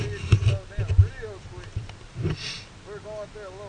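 Indistinct talking in a fairly high voice, with heavy low thumps on the microphone in the first second or so and a short hiss a little past the middle.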